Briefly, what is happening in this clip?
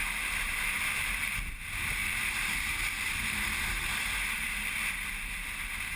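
Car engine running hard around a tarmac course, its pitch rising and falling, under heavy wind noise on the microphone, with a few short dips in level.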